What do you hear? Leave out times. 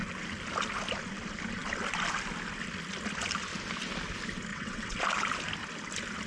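Running water trickling through a small pool in boggy ground, with a few splashes as a muddy leg and bare foot are washed in it.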